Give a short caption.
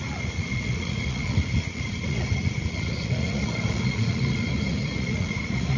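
F-16 Block 50 fighter jet's General Electric F110 turbofan running as the jet rolls along the runway: a steady high whine over a low rumble.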